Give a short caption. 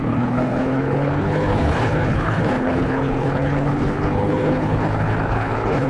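Mercedes-AMG GT4's twin-turbo V8 race engine heard from inside the cockpit.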